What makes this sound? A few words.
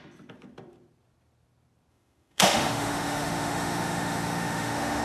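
diaphragm pump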